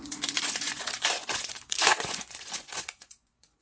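Foil wrapper of a 2020 Donruss football card pack crinkling and tearing as it is ripped open by hand: a dense run of crackles, loudest about one and two seconds in, stopping a little after three seconds.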